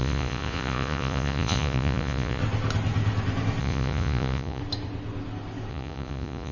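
Electric kitchen blender's motor running steadily with a low hum, then stopping about four and a half seconds in, with a few sharp clicks.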